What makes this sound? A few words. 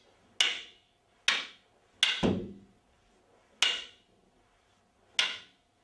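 practice sticks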